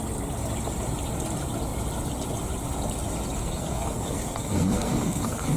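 Spring water trickling steadily where it runs out into a small stream, with two brief soft thumps near the end.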